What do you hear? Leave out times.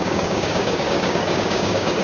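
Washing machine drum spinning up with a heavy, unbalanced load, banging and clattering in rapid knocks that start suddenly and quicken into a continuous rattle.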